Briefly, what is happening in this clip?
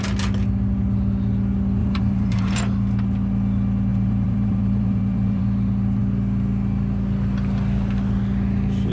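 Rollback tow truck's engine idling steadily with an even hum.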